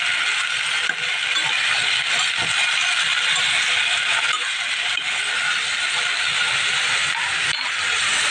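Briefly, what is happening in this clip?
Chopped green beans sizzling in a stainless steel kadhai in a steady hiss, while being stirred, with a few sharp clinks and knocks of a utensil against the pan.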